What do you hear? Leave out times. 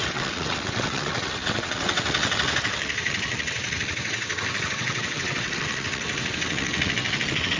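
A vehicle moving along a rain-wet road: steady engine and tyre noise.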